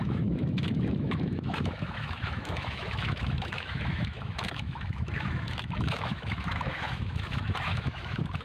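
Strong wind buffeting the microphone aboard a small outrigger fishing boat on choppy sea: a loud, steady rumble with water washing underneath.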